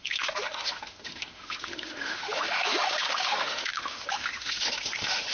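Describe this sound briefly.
Hands groping through a muddy, water-filled pit for fish, sloshing and splashing the muddy water, with trickling as mud and water drip back.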